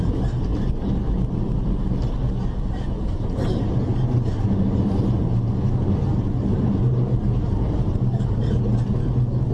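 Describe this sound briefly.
MTR East Rail electric train running at about 84 km/h, heard from inside the carriage: a steady rumble of wheels on rail under a low motor hum.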